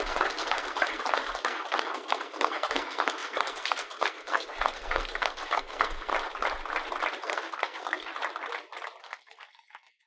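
Audience applauding, many hands clapping steadily, then fading away near the end.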